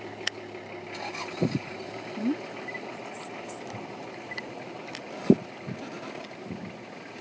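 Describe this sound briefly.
A vehicle engine idling steadily, with scattered clicks and knocks and a few brief, low voices.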